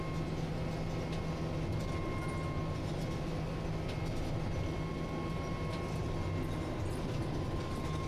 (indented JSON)
{
  "title": "l'viv, trolleybus ride - line 10 from sykhiv to the university (part III)",
  "date": "2009-08-25 09:28:00",
  "latitude": "49.84",
  "longitude": "24.02",
  "altitude": "282",
  "timezone": "Europe/Kiev"
}